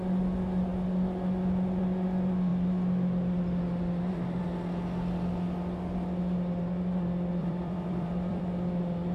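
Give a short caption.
Honda CB650R's inline-four engine running under way at a fairly steady pitch.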